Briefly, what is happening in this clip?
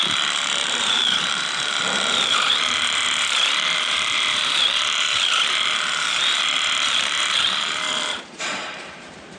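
Handheld electric clippers running as they trim the hair of a cow's tail switch.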